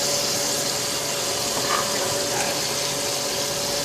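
Chicken pieces frying in oil on the stovetop, giving a steady, even sizzling hiss with a constant hum underneath.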